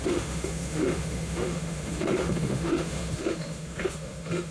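A person chewing a crisp rice cracker: soft, faint crunches about two a second.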